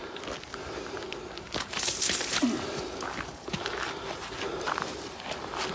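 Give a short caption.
Footsteps walking through long grass and undergrowth, with plants rustling against legs. The steps are irregular.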